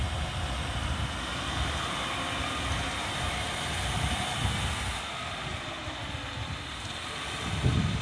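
Heavy fire truck's diesel engine running as the truck drives slowly past at close range.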